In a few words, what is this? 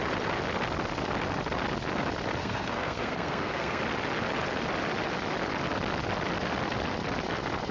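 ultralight engine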